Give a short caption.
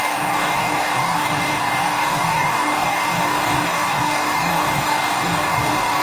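High-speed spindle of a CNC milling machine running steadily, with a whine, while an engraving cutter mills isolation tracks into a copper-clad circuit board.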